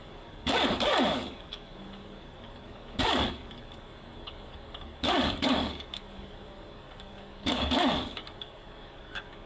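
Handheld power driver spinning out the T25 Torx screws on a 46RE transmission's valve body, in four short runs about two seconds apart, each falling in pitch as it spins down.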